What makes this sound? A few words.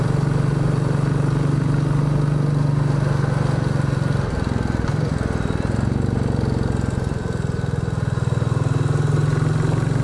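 motorcycle engine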